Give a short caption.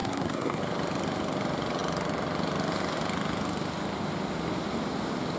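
Small fishing boat's engine running steadily over the rush of surf breaking on the shore.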